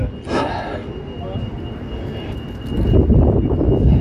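Town-centre street ambience: a short breath-like rush about half a second in, a faint steady high tone, and a louder low rumble building near the end.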